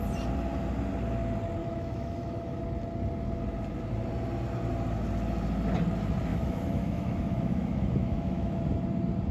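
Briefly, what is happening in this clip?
Diesel engines of a telehandler and a feed mixer wagon running steadily, with a constant hum.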